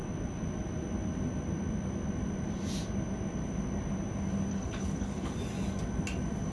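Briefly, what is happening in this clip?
Inside the driver's cab of a Škoda Panter electric multiple unit under way: a steady rumble of the running train on the rails.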